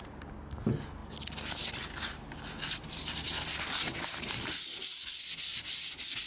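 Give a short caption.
Sandpaper rubbed by hand back and forth over the primered steel hood of a car, a scratchy hiss in quick strokes.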